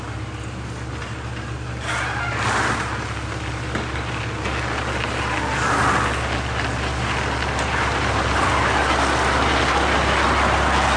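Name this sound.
machine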